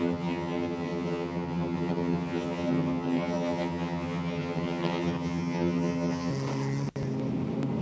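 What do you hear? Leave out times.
Isuzu Stylus race car's four-cylinder engine running steadily, heard from inside the car over wind and road noise.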